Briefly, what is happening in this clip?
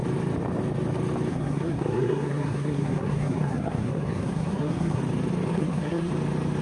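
Small vehicle engine running steadily at an even pace, heard from on board while moving.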